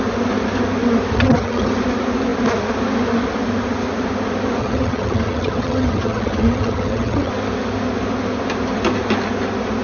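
Honey bee swarm buzzing in an open hive box, a steady low hum. One sharp knock about one and a half seconds in.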